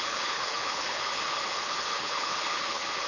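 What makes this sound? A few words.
vacuum motor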